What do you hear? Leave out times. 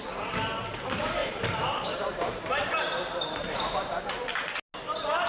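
Indoor basketball game sounds echoing in a large hall: the ball bouncing on the hardwood floor, with players' and onlookers' shouts and voices.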